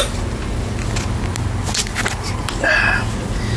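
A black plastic fuse holder for a 250 A MEGA fuse being handled and pried open: a sharp knock at the start, then several small plastic clicks and a short scrape about three seconds in.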